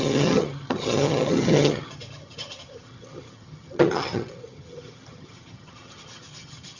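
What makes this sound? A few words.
hand plane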